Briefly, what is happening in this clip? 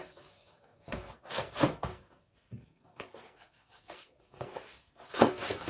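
Cardboard packaging being handled: a box's inner tray scraping and rubbing as it slides out of its cardboard sleeve, in irregular bursts with a few light knocks as the tray is set down on a table.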